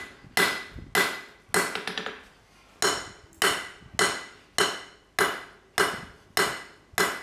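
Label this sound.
hammer on anvil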